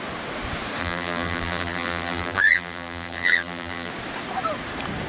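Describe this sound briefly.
Ocean surf washing in with wind on the microphone.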